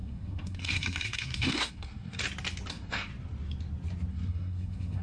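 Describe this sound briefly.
Metallic clinks and rattles of a new spin-on oil filter being handled.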